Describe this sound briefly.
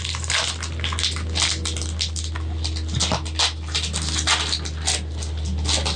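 Crinkling and crackling of foil trading-card pack wrappers and plastic card sleeves being handled: an irregular run of small crackles and rustles over a steady low hum.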